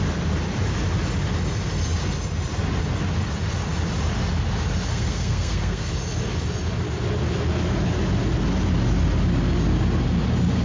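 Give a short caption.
Freight cars rolling past on a tight curve, with a steady rumble and high-pitched wheel squeal from the flanges on the rail.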